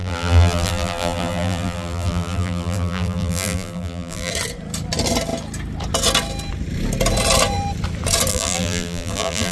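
Pickup truck engine running with a steady low rumble as it drives over rough ground. From about the middle on, a series of sharp scrapes and clatters is heard.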